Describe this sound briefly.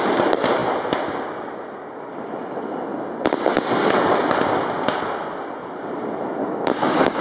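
Aerial fireworks display.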